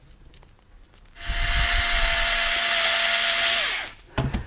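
Electric drill-driver running for about two and a half seconds as it drives a screw into a cooling fan's frame, its motor whine dropping as it stops.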